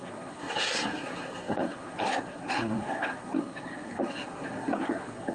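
Handling noise from a long measuring rule being picked up and held out toward the camera. A short rustle about a second in, then a run of sharp clicks and knocks, roughly one every half second to a second.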